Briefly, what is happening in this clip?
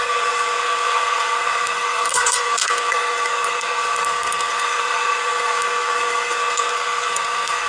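Small clicks and taps of desoldering work at the bench.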